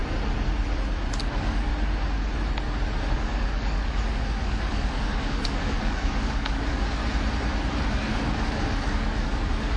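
Steady, loud rumble and hum of a large catamaran ferry's engines running, its propulsion churning the sea white at the stern.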